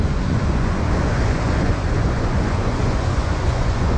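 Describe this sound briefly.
Wind buffeting the microphone.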